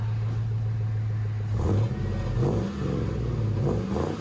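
2001 GMC Yukon XL's 5.3-litre V8 exhaust through a single 14-inch Magnaflow muffler, 3-inch in and 3-inch out: a steady deep idle, then from just under two seconds in the engine is revved in several quick blips.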